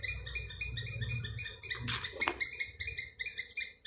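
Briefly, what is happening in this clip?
A squirrel chirping: a rapid, evenly repeated string of short high-pitched calls that keeps going. A low rumble sits underneath, and there are a few sharp clicks.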